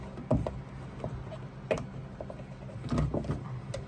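Handling noises as a corrugated rubber wiring-loom boot is pried out of its hole in a car's body panel: sharp clicks and knocks at the start, about half a second in and about two seconds in, then softer rubbing and knocking about three seconds in.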